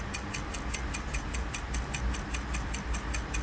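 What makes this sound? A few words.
timer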